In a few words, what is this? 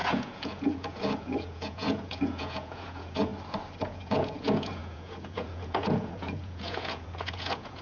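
axe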